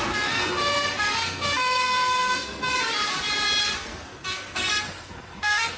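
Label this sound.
bus horn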